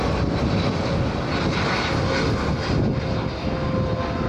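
Boeing 787 jet airliner climbing out just after takeoff, its engines at high thrust. The engine noise is a loud, steady rush with a faint held hum and a high whine running through it.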